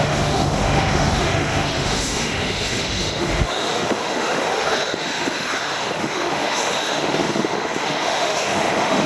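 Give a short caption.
AH-64E Apache Guardian attack helicopter hovering and flying low: steady rotor and twin turboshaft engine noise with a thin, high turbine whine.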